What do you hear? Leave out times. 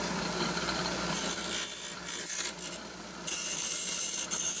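Delta 6-inch bench grinder running with a steady hum.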